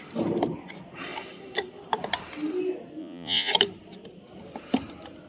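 Scattered light clicks and taps of small parts and hand tools being handled while an inline diesel injection pump is reassembled, with a cluster of clicks just under four seconds in and brief soft scraping between them.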